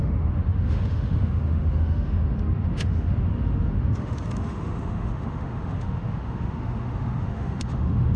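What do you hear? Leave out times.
Steady low rumbling background noise, with several short sharp clicks from a baitcasting reel being handled.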